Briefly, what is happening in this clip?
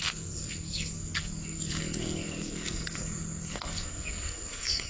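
Birds chirping again and again over a steady high-pitched insect drone, with the filmer's footsteps on dirt and gravel.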